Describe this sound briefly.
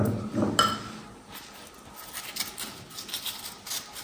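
A metal spoon knocking and scraping against clay bowls while a soft white topping is spooned onto rotis.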